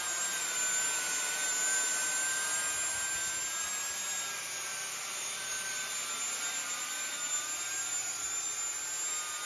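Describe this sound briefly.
Two 70 mm electric ducted fans on a 3D-printed RC F-35B model running at hover power: a steady high whine over a rush of air, its pitch wavering slightly as the throttle is worked.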